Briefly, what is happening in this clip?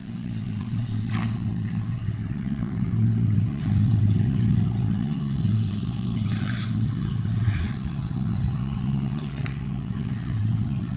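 A steady low engine hum runs throughout, with a few faint short sounds on top.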